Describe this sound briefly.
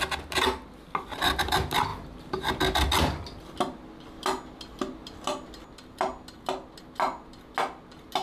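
A hand gouge cutting and scraping the wooden arching of a violin plate, stroke after stroke.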